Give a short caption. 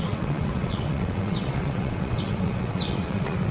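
Rice being scrubbed by hand in a plastic bucket.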